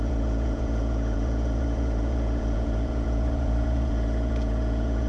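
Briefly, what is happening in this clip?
John Deere 1025R compact tractor's three-cylinder diesel engine running at a steady speed while its front loader raises the pallet forks.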